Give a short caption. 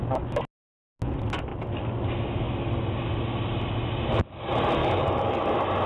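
Steady, loud machinery running with a low hum.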